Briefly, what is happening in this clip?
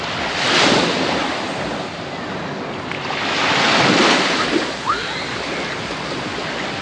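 Baltic Sea waves breaking on the beach.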